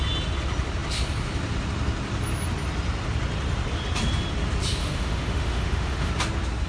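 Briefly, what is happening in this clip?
Road traffic with a steady low rumble and short vehicle-horn toots now and then.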